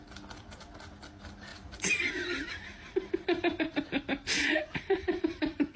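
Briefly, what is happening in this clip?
A person laughing.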